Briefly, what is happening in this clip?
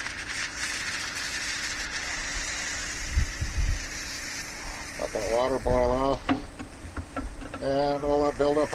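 Water sizzling in the hot pan and tube of an oxalic acid vaporizer wand as it boils off the buildup inside.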